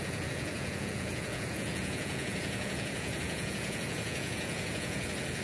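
A steady engine drone, like a motor idling, running evenly without change.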